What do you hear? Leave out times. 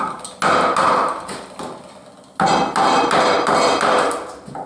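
Mallet blows driving a carving gouge into a cherry-wood board.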